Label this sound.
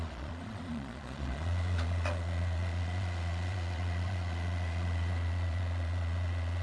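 diesel engine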